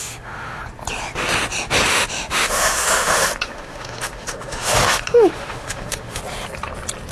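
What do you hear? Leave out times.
Close-miked mouth sounds of eating spicy noodle soup: several loud slurps of noodles and broth.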